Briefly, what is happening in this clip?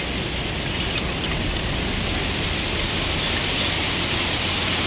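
Wind gusting through a rack of wooden ema votive plaques, the plaques rattling and clattering lightly against each other over a steady rush and low rumble of wind.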